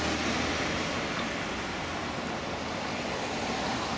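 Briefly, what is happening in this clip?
A car accelerates past.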